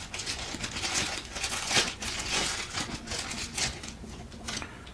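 Thin clear plastic bag crinkling and rustling as a coiled cable is pulled out of it, a dense run of crackles that dies away about four seconds in, followed by a single light click.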